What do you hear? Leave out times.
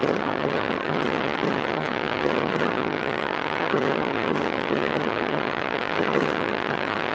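Aerial fireworks display: a dense, continuous crackle of bursting shells with scattered bangs.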